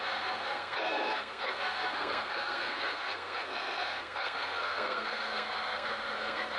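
Cabin noise inside a Volvo 940 rally car rolling along a gravel road after the stage finish: a steady rumble of tyres on gravel with the engine low underneath, and loose rattles and sharp knocks from the shell, the loudest knock about half a second in.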